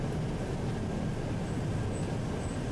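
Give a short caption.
Isuzu Erga city bus's 6HK1 inline-six diesel engine heard from inside the bus as it drives.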